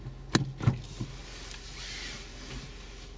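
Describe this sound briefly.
Car cabin sounds.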